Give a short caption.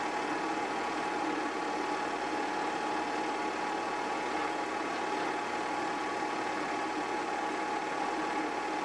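An 8mm film projector running, a steady mechanical whir with a constant pitched hum.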